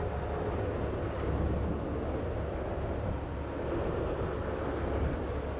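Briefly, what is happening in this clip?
Heavy wrecker's diesel engine running steadily, a constant low rumble.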